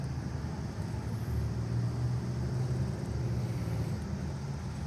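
Diesel engine of a 65 kVA generator running at a steady speed, a low, even sound.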